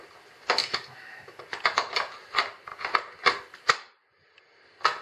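Cordless gas nail gun being handled as its nail magazine is fitted back in: a run of a dozen or so sharp, irregular plastic and metal clicks and knocks, stopping for about a second near the end before one more click.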